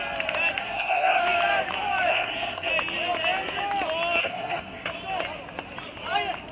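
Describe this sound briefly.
Voices of people talking around the tennis courts, heard over the courts' open-air sound.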